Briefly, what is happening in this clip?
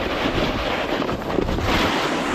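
Wind rushing over the microphone while a snowboard scrapes and chatters across crusty snow during a run.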